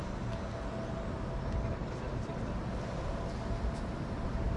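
Car running at low speed: a steady low engine rumble heard from inside the car, with a faint steady hum above it and a brief louder low thud near the end.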